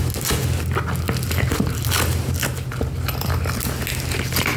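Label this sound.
slime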